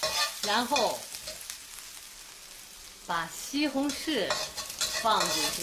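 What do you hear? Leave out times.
Chopped scallions sizzling in hot oil in a wok, stirred and scraped with a metal spatula in quick, irregular strokes.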